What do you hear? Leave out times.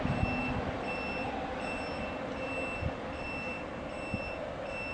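NJ Transit ALP-45A locomotive pushing a bi-level commuter train away from the platform.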